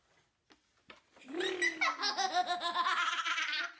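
Someone laughing, high-pitched and fast, in rapid ha-ha pulses. It starts about one and a half seconds in, after a near-silent moment with a few faint clicks, and runs for over two seconds, stopping just before the end.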